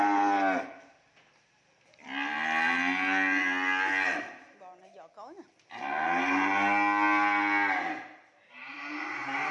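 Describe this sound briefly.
Cattle mooing again and again: about six long, drawn-out moos with short pauses between them.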